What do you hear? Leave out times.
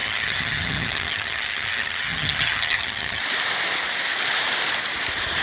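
Rushing whitewater of river rapids churning around a tube raft, a steady hiss of water.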